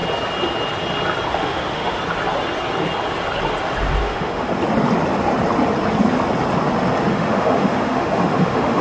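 Rocky forest stream running over small cascades: a steady, even rush of water.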